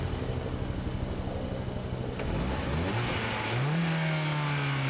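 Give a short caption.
2014 Hyundai Accent's 1.6-litre direct-injection four-cylinder heard at the tailpipe with the car standing still.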